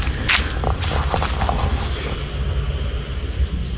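Insects trilling in a steady high-pitched drone over a low rumble, with one sharp click about half a second in and a few fainter clicks soon after.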